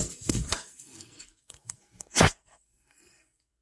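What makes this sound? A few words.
rustling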